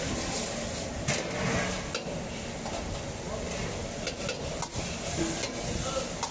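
Metal ladle clanking and scraping against a steel wok as onions, peppers and sauce are stir-fried, with a steady sizzle underneath. Sharp clanks come at uneven intervals, about one a second.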